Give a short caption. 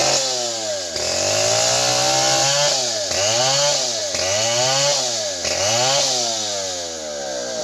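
Stihl two-stroke chainsaw cutting into a large tree trunk.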